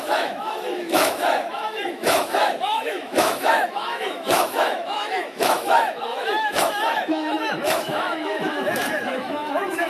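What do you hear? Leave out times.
A crowd of mourners doing matam.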